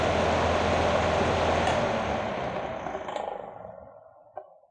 Fan heater 01
A fan heater in a bedroom.